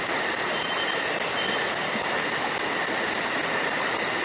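Insect chorus: a steady high buzzing, with a faster, higher trill pulsing about five times a second.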